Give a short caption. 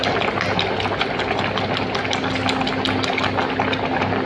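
A spoon stirring custard powder in a ceramic mug.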